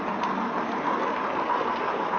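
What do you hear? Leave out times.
Train-Tech steam locomotive sound capsule playing recorded steam engine running sounds through its small battery-powered speaker, heard as a steady, even noise, with the model train running on the track.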